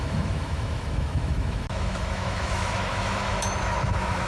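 Heavy diesel machinery running steadily, with a low drone and a held hum that comes in about one and a half seconds in. A sharp metallic clank sounds a little under three and a half seconds in, followed by a low thump.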